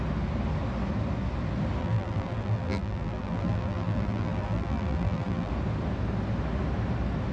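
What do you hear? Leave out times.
Steady, loud drone of running air-conditioning machinery, heaviest in the deep bass.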